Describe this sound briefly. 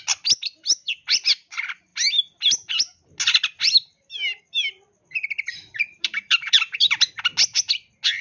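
Long-tailed shrike (cendet) singing a fast, varied string of chirps and trills.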